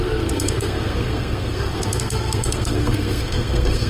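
Typing on a computer keyboard: a quick run of keystrokes about half a second in, then a longer run from about two seconds in, over a low steady hum.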